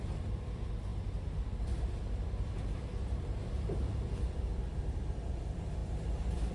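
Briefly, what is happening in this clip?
Diesel engine and turbocharger of First Bradford single-deck bus 69571 pulling along, heard from inside the passenger saloon.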